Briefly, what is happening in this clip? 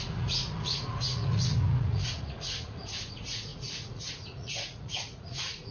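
Clothes being scrubbed by hand in a basin.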